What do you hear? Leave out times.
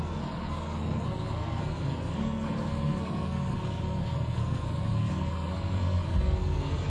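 Ultralight aircraft's engine and propeller droning steadily, heard from inside the cabin while the plane is still flying normally.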